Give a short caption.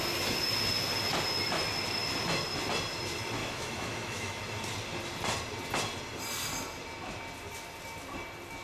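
A Shinano Railway 115-series electric multiple unit running into the station and slowing to a stop, its wheels clicking over rail joints.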